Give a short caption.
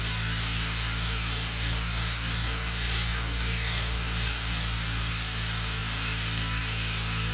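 Turbocharged Nissan Micra engine idling steadily, heard at the exhaust tailpipe, on a cold start with oil-flooded cylinders just cleared after the oil rings on cylinders 1 and 4 failed.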